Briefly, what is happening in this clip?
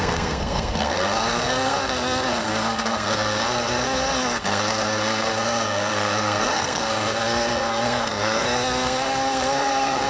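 Racing buggy's engine revving up and down as it laps a dirt track, its pitch rising and falling with each throttle change.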